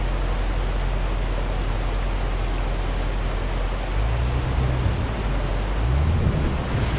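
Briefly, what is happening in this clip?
Steady rush of river water with a vehicle engine running low underneath.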